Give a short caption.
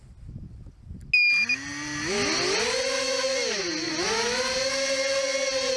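Small FPV quadcopter's electric motors spinning up.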